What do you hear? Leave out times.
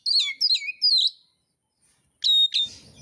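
Male oriental magpie-robin singing: sharp, loud whistled notes and phrases of rising and falling whistles.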